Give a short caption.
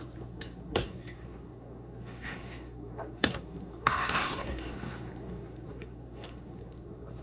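Metal spoon scraping and knocking against a metal pot while stirring a liquid stew, in scattered strokes with pauses between them.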